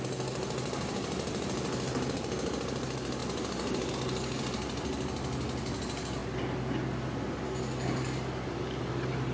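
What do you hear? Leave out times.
Steady machine noise: a low hum with a rough rattle over it and a high thin whine that comes and goes.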